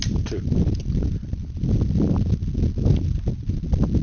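Wind buffeting a pocket camera's microphone, with small clicks and handling knocks from an 1875 .577 Snider rifle's hammer as it is drawn back to full cock; a sharper knock comes near the end.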